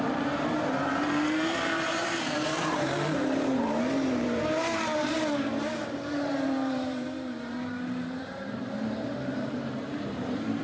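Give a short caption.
Several dirt-track race car engines running hard, their pitch rising and falling as the cars accelerate and lift off.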